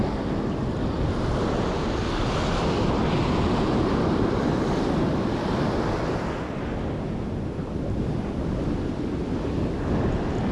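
Shallow surf washing over sand around the wader's legs, a wave surging in and foaming about midway, with wind buffeting the microphone.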